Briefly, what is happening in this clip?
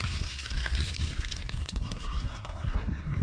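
Water from a garden hose spraying into and splashing off a canvas shoe, rinsing the soap out of it.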